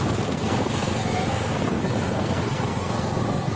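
Motorcycle engine running steadily under way, a low drone with rapid pulsing.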